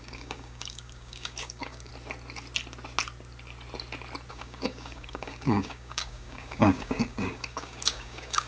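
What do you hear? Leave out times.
Close-miked chewing and biting of sauced, batter-fried shrimp and fries, with wet mouth smacks and many small sticky clicks.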